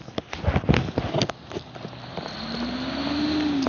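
Footsteps crunching on gravel, then a motor vehicle running on the street, its engine note rising and then falling slightly as it grows louder and cuts back near the end.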